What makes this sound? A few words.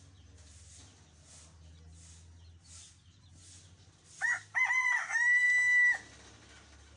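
rooster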